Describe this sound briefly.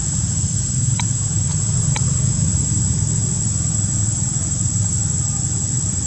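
Insects droning outdoors: one steady, unbroken high-pitched tone.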